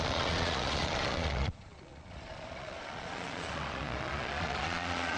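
A car driving past close by, the noise cutting off suddenly about one and a half seconds in. Quieter street traffic follows, slowly growing louder as another car approaches.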